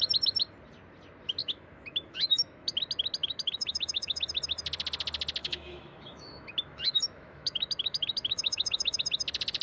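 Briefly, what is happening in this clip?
European goldfinch singing: fast runs of twittering, rapidly repeated notes and trills, with some rising and falling whistled glides, broken by a few brief pauses.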